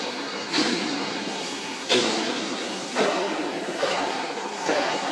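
A bulk feed truck's unloading gear running steadily, broken by four sharp thuds a second or more apart, each ringing on in the large hall.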